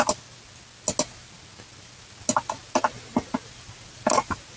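Computer mouse clicking, a handful of soft, sharp clicks, several in quick press-and-release pairs, as text is drag-selected on screen. Between the clicks it is near silence.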